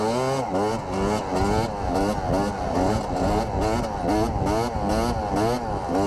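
Dirt bike engine revving up and falling back over and over, about twice a second, as the rider works the throttle through a wheelie.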